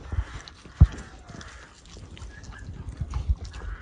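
Lion cub feeding on a raw carcass, chewing and tearing at meat and bone, with irregular wet clicks and one louder thump about a second in.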